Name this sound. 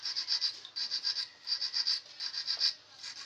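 file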